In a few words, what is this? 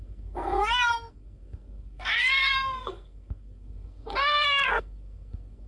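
cat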